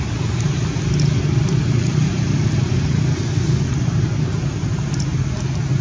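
Steady low background rumble with a fainter hiss above it, unchanging throughout.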